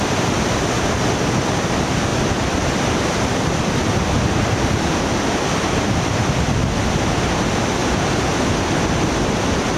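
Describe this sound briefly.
A fast, turbulent, silt-laden mountain river rushing below: a loud, steady roar of water.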